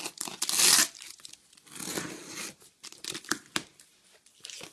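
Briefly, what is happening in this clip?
Packing tape on a cardboard box being cut with a knife and ripped off, with the cardboard rustling and crinkling.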